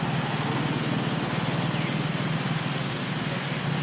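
Outdoor daytime ambience: a steady, high-pitched insect drone with a few short rising bird chirps, over a low steady hum.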